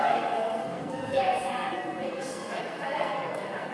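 A girl speaking into a handheld microphone, her voice amplified.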